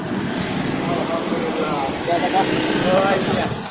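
Steady low rumble of a motorcycle engine idling close by, under indistinct talking.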